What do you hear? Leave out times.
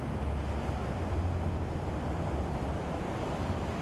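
Waves and surf breaking, with wind buffeting the microphone.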